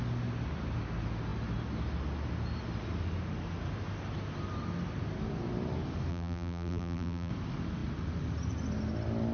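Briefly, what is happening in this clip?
Steady city road traffic: a continuous rumble of vehicle engines and tyres.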